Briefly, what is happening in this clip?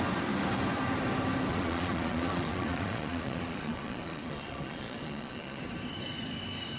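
Intercity passenger train arriving behind an E414 electric locomotive.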